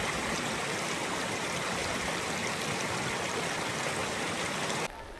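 Steady rushing water noise, even and unbroken. It cuts off suddenly about four and a half seconds in, leaving a fainter hiss.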